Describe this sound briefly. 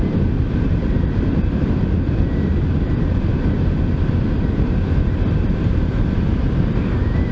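Small motorcycle running at a steady cruising speed, with heavy wind and road noise over the microphone and a faint high whine that wavers slightly in pitch.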